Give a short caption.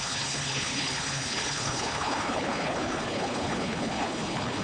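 Jet engines running on an aircraft carrier's flight deck: a steady roar with a high, even whine.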